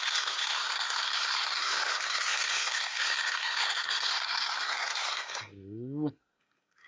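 Centy Toys Indian passenger toy train running on its plastic track: a dense, steady rattling clatter of wheels and gear mechanism. The clatter stops about five seconds in and is followed by a short rising tone, then silence.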